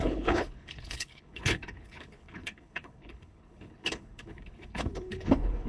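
Keys jangling and clicking at a van's ignition as the key is handled, with a low rumble starting near the end.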